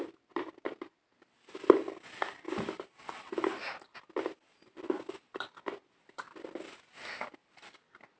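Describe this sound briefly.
Close-miked biting, crunching and chewing of white pieces of wet chalk-like material that were soaked in water. The crisp crunches come in irregular clusters of bites, with short pauses between mouthfuls.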